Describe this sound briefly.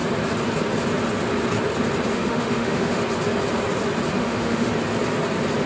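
Steady machine hum from a fan or similar appliance running in the workshop.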